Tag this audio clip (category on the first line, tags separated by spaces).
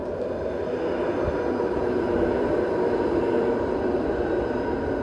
Soundscapes > Urban
tampere tram vehicle